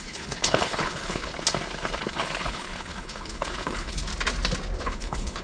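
Soil mix being scooped with a small plastic pot and spread into plastic seed cell trays: a faint rustle of soil with scattered sharp plastic taps, two louder ones about a half and one and a half seconds in.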